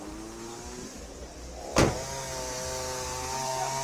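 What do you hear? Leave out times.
An engine running.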